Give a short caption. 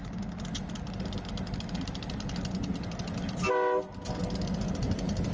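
Great Lakes Central freight train at a grade crossing.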